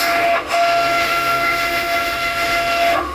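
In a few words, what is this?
cutting machine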